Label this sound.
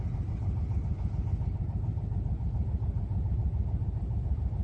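boat engine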